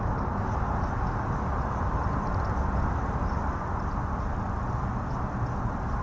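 Steady insect chorus, an even unbroken hum with a low rumble underneath.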